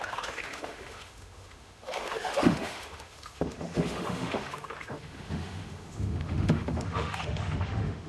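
Canoe paddle with a plastic blade stroking through the water beside the hull, giving irregular splashes and swishes, the loudest about two and a half seconds in. A low rumble joins from about two-thirds of the way through.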